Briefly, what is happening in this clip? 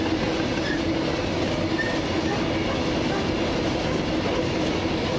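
Freight train of covered hopper cars rolling past at close range: a loud, steady rumble of steel wheels on rail with clickety-clack over the rail joints, and a few faint steady ringing tones over it.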